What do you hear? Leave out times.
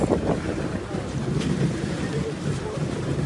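Steady hum of a boat engine running at idle, with wind on the microphone and indistinct voices at times.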